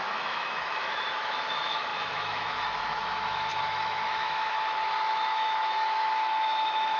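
Model train boxcars rolling along the track with a steady rushing rattle of wheels on rail. A steady high whine comes in and grows louder through the second half.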